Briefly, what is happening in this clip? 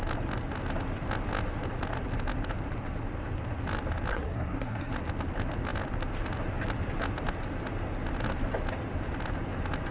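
A car driving at a steady pace, with a continuous low rumble of engine and tyre noise and many faint small ticks and knocks from the road surface.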